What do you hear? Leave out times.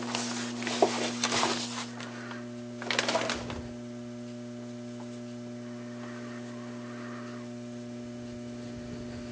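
Steady electrical mains hum, with irregular rubbing and scraping as hands handle a leather rifle scabbard.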